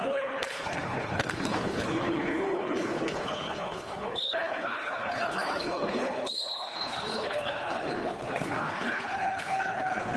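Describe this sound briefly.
Live basketball game sound in a gymnasium: a basketball dribbled on the hardwood floor, with players calling out indistinctly and a couple of short high squeaks, all echoing in the large hall.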